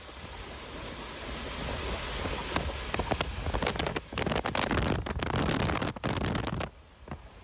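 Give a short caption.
Strong storm wind gusting and buffeting the phone's microphone, a loud rushing noise with a heavy, rising and falling low rumble.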